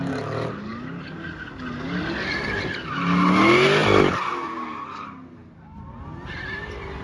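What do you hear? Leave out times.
Car engine revving up and down as its rear tyres spin and squeal through smoky donuts.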